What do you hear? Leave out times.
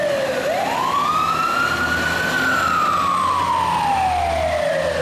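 Fire truck's diesel engine revving as it pulls away.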